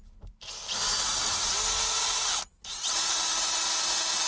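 Bosch cordless drill-driver run twice in short bursts, backing out the screws on the front of a battery kill switch. The first burst steps up to a higher, louder whine partway through; the second runs at a steady speed.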